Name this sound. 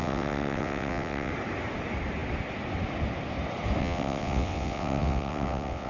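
ocean waves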